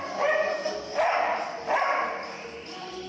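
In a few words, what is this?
dog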